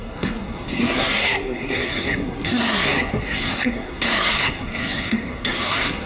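Metal bench plane being pushed along the edge of a wooden board, each stroke cutting a thin shaving off the chamfer with a short rasping hiss. There are about five strokes, roughly one a second, starting about a second in.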